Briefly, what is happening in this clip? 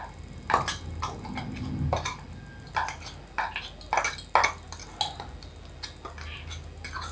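A spoon scraping ground peanut powder out of a steel mixer jar into a glass bowl: faint, irregular scrapes and light clinks of spoon against steel and glass.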